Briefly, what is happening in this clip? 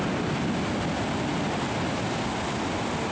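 Storm surf: large waves breaking and foam washing over a pebble beach, a loud, steady rush of water. Wind buffets the microphone, adding a ragged low rumble.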